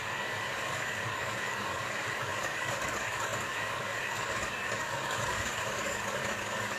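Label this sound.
hand mixer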